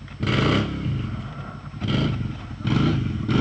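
ATV engine revving in repeated bursts, about four surges over a steady low running note, as the quad sits bogged in a deep mud rut.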